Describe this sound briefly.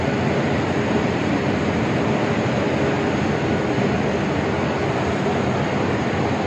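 Steady machinery noise of a poultry slaughter line: overhead shackle conveyor running with a constant hiss and rumble and a faint steady hum underneath.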